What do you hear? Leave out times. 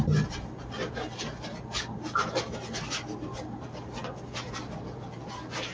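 Oil paintbrush scratching and dabbing against a stretched canvas in short, irregular strokes over a steady low hum.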